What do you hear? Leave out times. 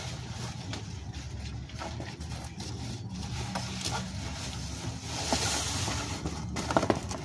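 Cardboard box being handled and lowered over a small tree.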